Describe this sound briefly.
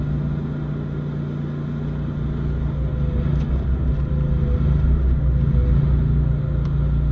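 Steady low engine hum, an idling motor running at an even pitch with a faint wavering tone above it.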